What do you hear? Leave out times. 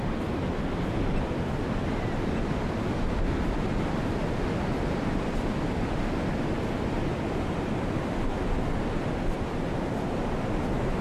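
Surf breaking on a sandy beach: a steady wash of waves.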